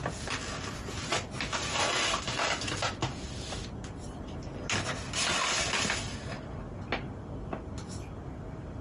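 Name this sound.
plastic bag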